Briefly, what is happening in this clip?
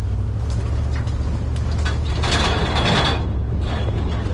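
Pickup truck engine running low and steady as the truck crawls up a rough dirt road, heard from the open truck bed.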